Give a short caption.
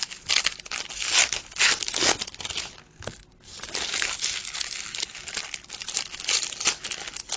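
Wrapper of a Topps Heritage Baseball card pack crinkling and tearing as it is worked open by hand, in several bursts with quieter pauses between.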